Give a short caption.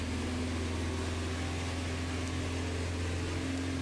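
Mascarello Gran Via city bus's engine heard from inside the bus at the front, with cabin and road noise.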